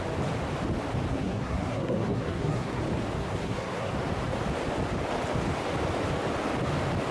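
River rapids rushing steadily, whitewater pouring over rocks in a continuous loud roar of noise.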